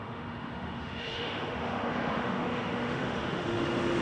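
Tuned Copen GR Sport K-car with its turbocharged 660cc three-cylinder on a top-speed run, heard from trackside: engine and rushing noise that grow steadily louder as the car approaches, with a faint steady engine note.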